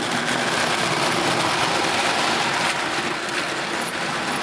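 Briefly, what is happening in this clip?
Several toy electric trains running round a model layout: a steady whirring rattle of small motors and wheels on the track.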